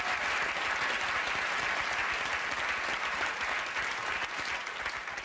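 Studio audience applauding, the clapping dying away near the end.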